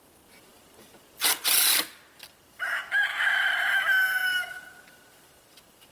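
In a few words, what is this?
rooster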